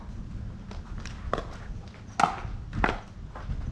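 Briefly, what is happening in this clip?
A pickleball rally.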